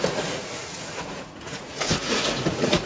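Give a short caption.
Cardboard box and packing material rustling and scraping as a large parcel is unpacked by hand, with scattered small knocks and crackles.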